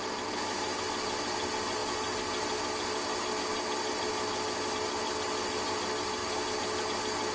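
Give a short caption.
Milling machine running.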